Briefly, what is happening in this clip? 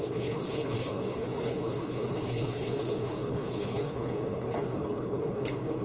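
Whiteboard eraser rubbed back and forth across a whiteboard, wiping it clean in a run of quick strokes.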